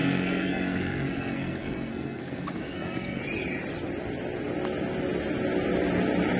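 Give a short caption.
Motor vehicles passing by on a road one after another, each engine rising and fading away.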